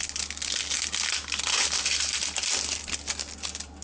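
Foil wrapper of a Panini Select basketball card pack crinkling as it is torn open by hand, with a few louder crackles.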